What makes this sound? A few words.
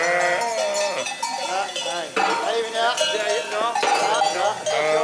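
sheep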